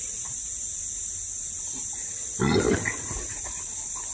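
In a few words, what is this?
hog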